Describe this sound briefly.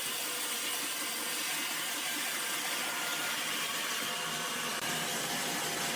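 Homemade electric horizontal band sawmill running, its band blade sawing lengthwise through a large log.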